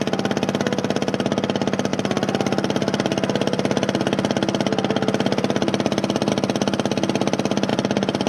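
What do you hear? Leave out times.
A boat's engine running steadily, a constant hum that holds the same pitch throughout.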